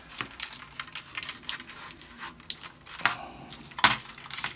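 Fingers pressing and rubbing putty tape down onto the flange of a plastic vent cover, with the paper towel underneath crinkling: scattered small rustles and clicks, with sharper taps a little past three and four seconds in.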